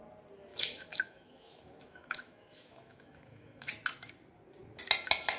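Raw eggs being beaten with a utensil in a bowl: a few scattered clicks, then a fast run of ringing clinks against the bowl from about four and a half seconds in.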